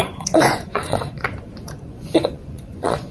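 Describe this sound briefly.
A toddler chewing food.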